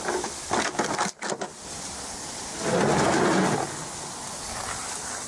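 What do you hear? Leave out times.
Handling noise from a handheld camera being carried about.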